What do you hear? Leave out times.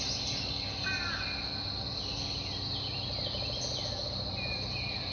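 Swamp forest ambience.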